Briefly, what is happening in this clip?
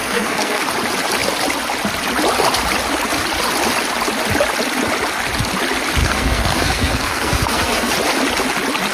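Water rushing steadily through the breach in an old beaver dam as the dammed canal drains.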